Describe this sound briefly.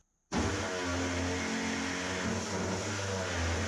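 Pneumatic reciprocating body saw cutting the sheet-steel rear fender.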